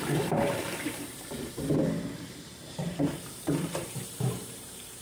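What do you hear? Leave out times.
Cold tap water running into a kitchen sink while ceramic pottery is rinsed.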